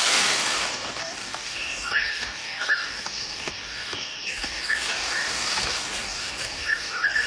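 Outdoor nature ambience: birds chirping in short calls a few times over a steady background hiss, with a brief rush of noise at the very start.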